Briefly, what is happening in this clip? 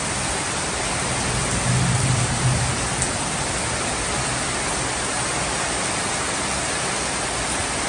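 Heavy tropical rain pouring steadily, a dense, even hiss.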